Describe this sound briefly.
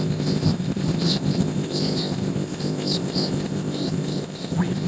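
Field insects trilling: a steady high-pitched buzz.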